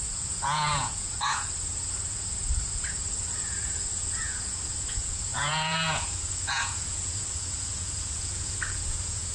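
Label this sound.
bird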